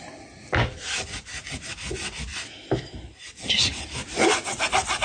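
A steel pricking iron rubbing and scraping against a leather strop, with a sharp knock a little under a second in and a busier run of rasping strokes near the end.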